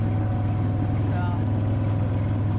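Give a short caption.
Side-by-side utility vehicle's engine running steadily under way, with squeaks and rattles from the chassis.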